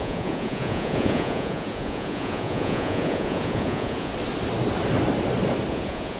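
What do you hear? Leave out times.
Sea surf.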